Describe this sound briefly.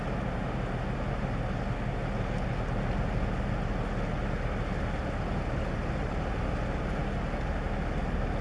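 Ship's engines running, a steady low drone that does not change.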